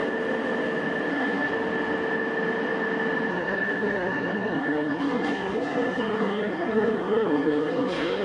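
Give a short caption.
Limited express electric train rolling into a station platform and running past.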